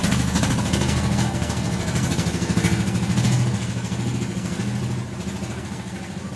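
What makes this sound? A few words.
motor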